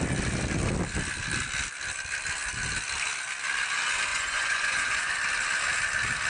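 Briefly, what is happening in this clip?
Long-arm paddlewheel aerator running: a motor on the bank turns a long shaft of paddlewheels that churn and splash the pond water in a steady rush.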